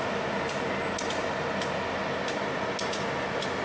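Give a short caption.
Diesel-hauled passenger train rolling slowly past.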